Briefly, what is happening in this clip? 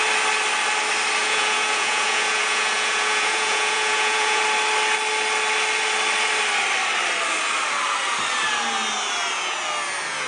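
Trend router spinning up with a rising whine.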